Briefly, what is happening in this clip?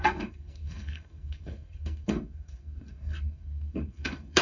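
Quick, repeated brushing and scraping strokes of a straw broom clearing ash and debris around a clay floor oven.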